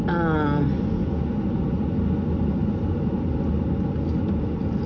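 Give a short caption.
Steady low hum of a car idling, heard from inside the cabin, with a few faint clicks.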